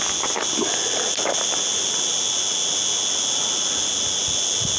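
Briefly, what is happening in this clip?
Steady high-pitched chirring of insects, with a few scattered sharp taps and knocks.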